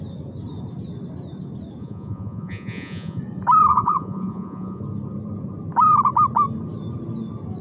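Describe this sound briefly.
Zebra dove (perkutut) cooing.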